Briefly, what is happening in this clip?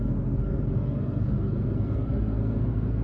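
Mercedes-Benz Citaro O530 city bus on the move, heard from on board: the diesel engine runs steadily over low road rumble.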